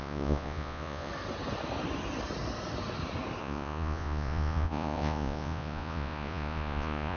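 Road traffic passing on the street alongside, a steady rumble with wind on the microphone.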